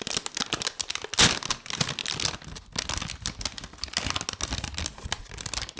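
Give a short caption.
Cereal packaging being opened and handled: cardboard tearing and the crinkling of the plastic inner bag. It starts with a few soft rustles.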